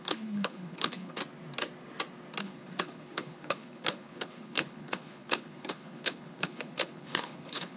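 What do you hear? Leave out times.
A 3D-printed plastic tourbillon clock movement ticking.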